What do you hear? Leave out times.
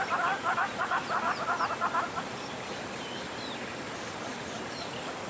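Animal calls.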